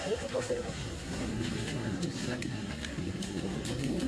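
Runners' feet splashing and squelching through a shallow muddy stream, a quick run of short steps. Voices talk over it near the start.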